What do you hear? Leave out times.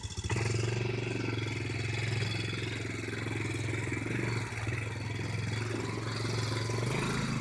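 ATV engine running as the quad is ridden over rough woodland ground.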